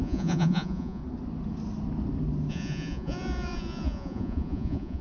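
Porsche 911 Carrera GTS (991.2) twin-turbocharged flat-six engine pulling hard under acceleration, a deep rumble heard from inside the cabin, with a slight lag before it picks up. A voice lets out a falling exclamation about halfway through.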